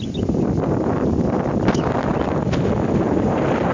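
Wind blowing across the microphone: a loud, steady low rumble, with two faint ticks about two seconds in.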